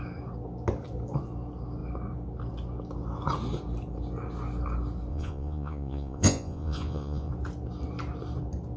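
A person chewing and biting food close to the microphone, with soft mouth clicks, over a faint steady low hum. One sharper click comes a little before the end.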